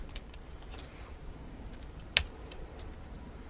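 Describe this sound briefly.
Computer keyboard typing.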